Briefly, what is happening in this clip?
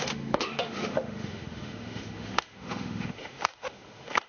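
Kitchen knife chopping green beans on a wooden cutting board.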